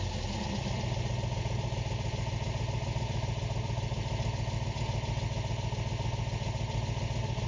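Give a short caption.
1966 Ford Mustang K-code's solid-lifter 289 High Performance V8 idling steadily through its exhaust, heard close behind the car.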